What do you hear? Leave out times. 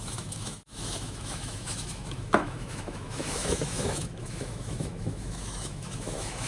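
Unboxing handling noise: a plastic-wrapped waffle maker is pulled out of polystyrene foam packing inserts, with plastic rustling, foam rubbing and scraping, and scattered light knocks.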